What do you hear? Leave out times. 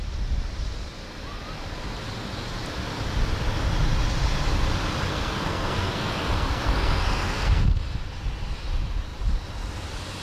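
Wind buffeting the microphone in gusts.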